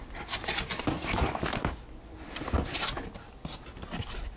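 Cardboard box being opened by hand: its flaps and the cardboard and paper packing inside rustling, with a quick run of sharp knocks and scrapes about one to two seconds in and a few more near the end.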